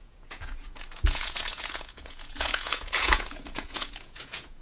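Foil wrapper of a trading-card pack being torn open and crinkled by gloved hands, a run of crackling rustles that is loudest in the middle.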